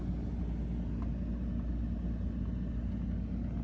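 Car engine and tyres, heard from inside the cabin while driving: a steady low rumble.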